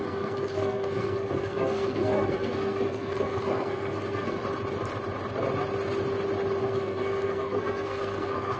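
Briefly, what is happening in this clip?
A steady machine hum holding one constant tone.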